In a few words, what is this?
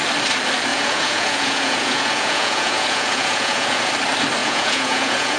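vibrating screed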